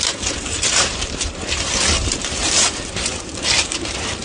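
Packaging crinkling and rustling as it is handled, in a run of short irregular bursts, the sharpest near the start and again about three seconds in.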